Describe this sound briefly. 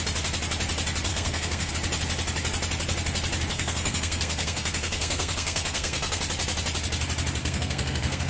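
Band sawmill cutting a bayur log.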